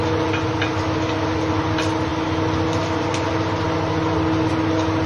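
Soyabean nuggets deep-frying in mustard oil in a kadhai: a steady sizzle with a few faint small ticks, over a steady background hum.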